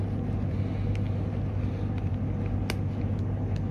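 Steady low background hum with a few faint, sharp clicks of a handheld radio being handled and pushed into its carry case.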